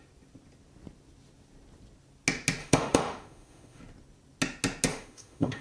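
Small hammer tapping a punch to drive out the Glock pistol frame's rear pin, the trigger housing pin: two runs of sharp metallic taps, about four and then about six, with a pause of about a second and a half between them.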